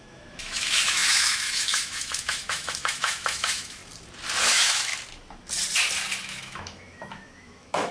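Downy Unstopables scent-booster beads rattling out of their plastic bottle into a plastic measuring cap in a quick run of clicks, then poured out in short rushes. Near the end comes a single sharp knock.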